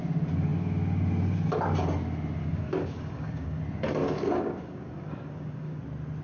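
Metal cutlery clinking and scraping against a steel plate, with a few sharp clinks about one and a half, two and a half and three and a half seconds in, over a low steady hum.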